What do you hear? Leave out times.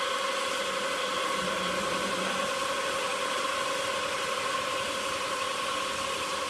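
Veneer peeling line machinery running: a steady electric motor whine over a mechanical hum.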